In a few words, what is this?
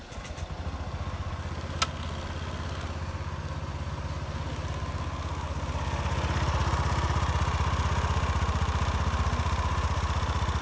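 scooter engine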